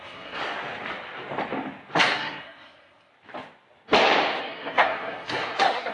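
Five-pin bowling alley: a run of sharp crashes and thuds from balls and pins, each echoing briefly in the hall. The loudest comes about three and a half seconds in, as a ball is released onto the lane.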